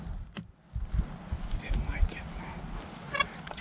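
Outdoor field ambience: a low rumble of wind on the microphone with birds chirping, a single sharp click about half a second in, and a short pitched rasp near the end.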